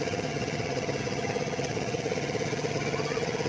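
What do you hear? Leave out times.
Small engine-driven water pump running steadily with an even pulse, pumping water out of a pond through its hose.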